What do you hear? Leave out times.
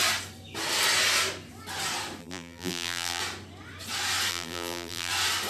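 Milk squirting from a cow's teats into a plastic bucket during hand milking.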